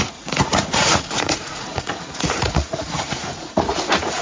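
Large cardboard box being cut open with scissors and its flaps pulled open: irregular clicks, knocks and scrapes of blades and cardboard.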